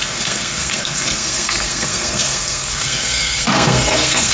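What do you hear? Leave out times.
Kitchen tap running water into a sink, a steady rush.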